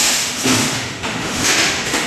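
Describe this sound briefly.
Automatic chain link fence machine running as it weaves wire mesh.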